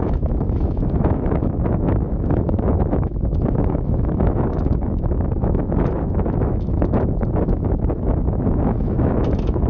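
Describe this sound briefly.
Strong wind buffeting the microphone without a break, over choppy lake water lapping and slapping against a small boat's hull, with many brief splashy knocks.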